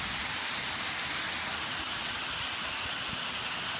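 Water falling steadily down the face of the Crown Fountain's glass-brick tower into its shallow pool: a constant, even splashing hiss.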